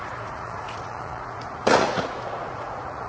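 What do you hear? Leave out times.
2¼-inch aerial firework shells fired from tubes in a rapid series.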